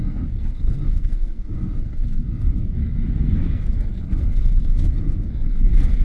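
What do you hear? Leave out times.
Wind buffeting a helmet-mounted camera's microphone over the rumble and rattle of a mountain bike descending a rough dirt trail at speed.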